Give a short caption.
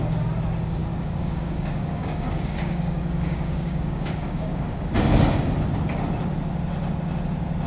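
Heavy diesel engine idling steadily.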